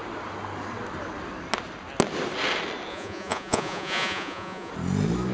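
Fireworks display: about five sharp bangs of bursting shells, with two short spells of crackling hiss between them. A person's voice comes in briefly near the end.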